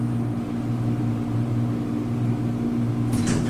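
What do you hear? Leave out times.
Steady low electrical hum inside a hydraulic passenger elevator cab.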